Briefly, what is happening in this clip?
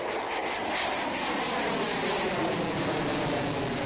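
Loud jet roar of a twin-engine Sukhoi Flanker-family fighter flying past overhead, with a falling sweep in its pitch as it goes by.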